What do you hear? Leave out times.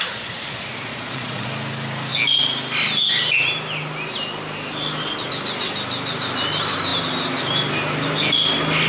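Black-collared starling calling: clusters of loud harsh notes, a fast rattling series in between, and short slurred whistles later on. A low steady hum runs underneath.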